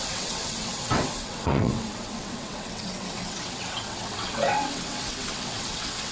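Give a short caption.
Hot oil ladled over ground chili flakes in a stainless steel bowl, sizzling and hissing as it scalds the chili into chili oil.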